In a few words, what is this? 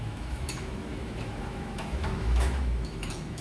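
injection pump test bench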